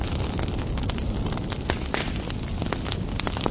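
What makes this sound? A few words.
static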